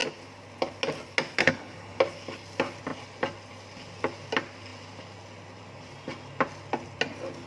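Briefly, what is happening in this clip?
A wooden spatula scraping and knocking against a small nonstick frying pan as leftover rice with egg and minced pork is stir-fried until dry.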